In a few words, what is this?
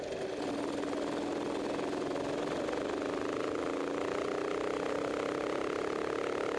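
kart engine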